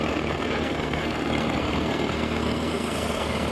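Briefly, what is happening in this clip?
Engine-powered brush cutter running continuously while cutting grass, its engine note wavering a little as it works.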